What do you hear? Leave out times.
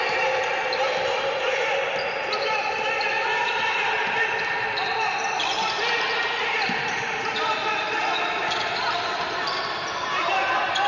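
A basketball dribbled on a hardwood court in a large echoing hall, with players and coaches calling out.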